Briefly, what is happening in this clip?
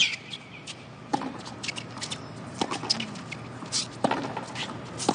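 Tennis ball being hit back and forth in a rally on a hard court.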